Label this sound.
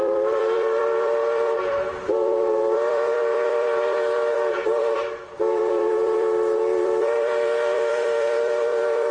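steam locomotive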